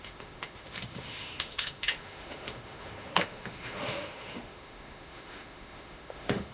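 Hands working sand slime and seashells in a plastic tray: scattered sharp clicks and soft squishing, busiest around the middle.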